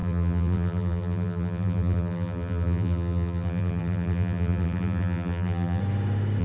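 Touring motorcycle engine running steadily under way, its note slowly rising in pitch and growing louder as the bike picks up speed.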